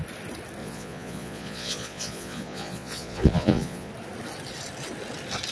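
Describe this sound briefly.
A baby gumming and munching a snack stick: faint wet smacks and small clicks.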